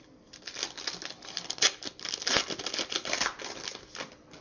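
Foil wrapper of a trading card pack crinkling and tearing as it is pulled open by hand, a dense crackling that lasts about four seconds.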